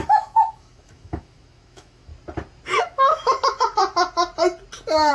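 Laughter: a few short giggles at the start, a pause, then a longer run of rapid, repeated ha-ha pulses from about three seconds in.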